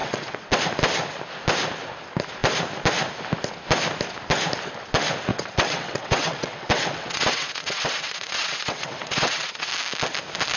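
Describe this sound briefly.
Rubro 'Event' compound firework cake firing. It starts faintly.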